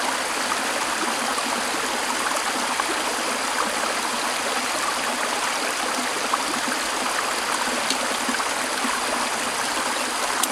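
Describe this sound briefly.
Shallow stream running over rocks, a steady rush of water, with a few faint clicks from cookware being handled.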